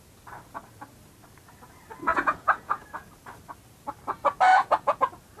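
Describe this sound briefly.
Chickens clucking in two quick runs of short calls.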